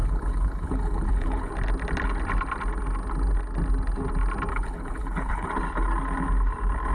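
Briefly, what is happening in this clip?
Riding noise from a Mongoose Argus fat bike picked up by its mounted camera: a continuous rumble of fat tyres on the trail and wind on the microphone, with frequent small knocks and rattles over bumps.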